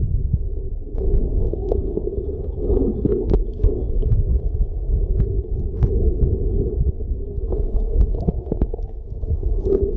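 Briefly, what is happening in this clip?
Muffled underwater sound picked up by a camera held underwater while snorkeling: a steady low rumble of moving water with many scattered sharp clicks.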